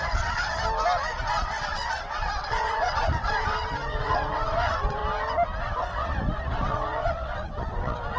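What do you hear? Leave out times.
A large flock of geese honking.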